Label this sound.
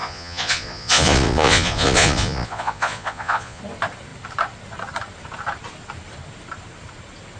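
footsteps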